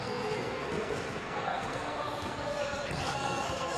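A basketball being dribbled on a hardwood gym floor, with repeated bounces in a large hall.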